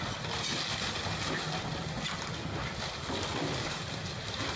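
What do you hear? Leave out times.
Caterpillar tracked excavator's diesel engine running steadily while its bucket tears into a brick barn's wall and clay-tile roof, with sharp cracks and crashes of breaking masonry and tiles at irregular intervals.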